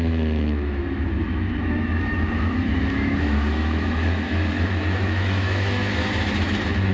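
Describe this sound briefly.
Race truck engine at full race pace, heard from inside the truck.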